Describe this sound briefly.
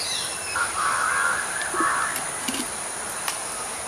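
Crows cawing, short calls repeated on and off throughout.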